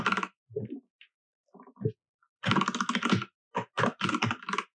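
Computer keyboard typing in irregular bursts of keystrokes, with a fast, dense run in the second half.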